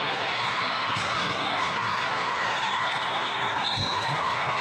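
Indoor gym during a ball game: a steady hubbub of crowd chatter, with a ball thumping on the floor and short high shoe squeaks on the court now and then.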